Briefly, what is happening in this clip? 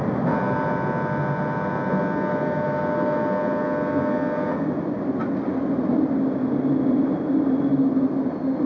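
Electric locomotive-hauled trains running over station tracks: a steady rumble of wheels and rolling noise.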